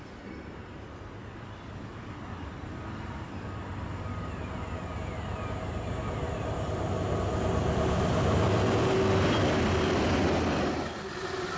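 A pair of Class 68 diesel locomotives with Caterpillar V16 engines coming through the station and passing at line speed. Their engine drone and the rail noise build steadily, are loudest about eight and a half to nine and a half seconds in, then drop off sharply about ten and a half seconds in as they go by.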